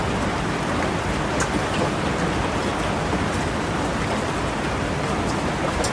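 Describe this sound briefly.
Steady rain falling, an even hiss with a few scattered sharper drops.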